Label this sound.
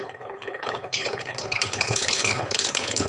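marble run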